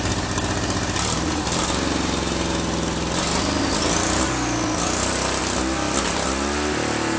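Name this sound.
lawnmower engine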